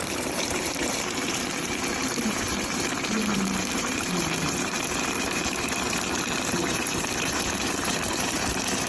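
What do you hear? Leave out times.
Sweet-and-sour sauce with beef and vegetables boiling in a wok, a steady bubbling hiss.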